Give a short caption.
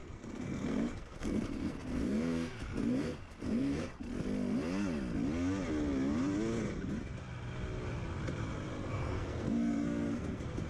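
Husqvarna TE 300i's two-stroke single-cylinder engine revving up and down over and over as the enduro bike is ridden along a rough dirt trail.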